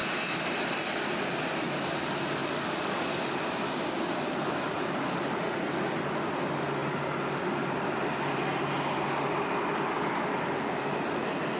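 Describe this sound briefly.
Jet airliner engines running: a steady noise with faint high whining tones.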